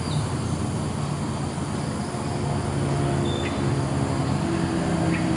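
Motorcycle engine running some way off, its hum growing slowly louder as it approaches. A few short high chirps sound over it.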